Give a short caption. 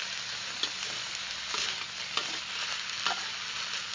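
Young paku remudang fern shoots stir-frying in hot oil with shrimp paste, shallots and garlic: a steady sizzle, broken by the occasional scrape and tap of the stirring utensil against the pan.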